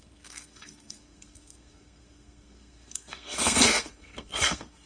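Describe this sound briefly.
A person eating: soft clicks.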